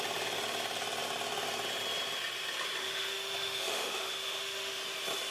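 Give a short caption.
Electric hand mixer running steadily, its beaters whisking a bowl of egg-and-sugar batter, with a constant high whine over the motor hum.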